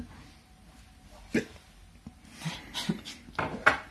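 A few brief, wordless vocal sounds from a person, one about one and a half seconds in and a short cluster near the end.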